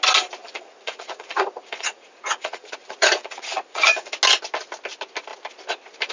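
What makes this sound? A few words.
plastic packaging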